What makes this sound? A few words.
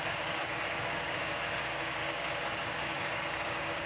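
lathe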